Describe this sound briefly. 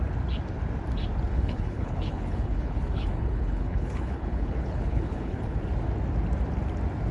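Ducks calling on the water.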